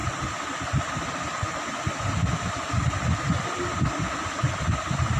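Soft, irregular low thumps of hands and a plastic ruler being shifted on paper on a desk, over a steady background hum with a faint high tone.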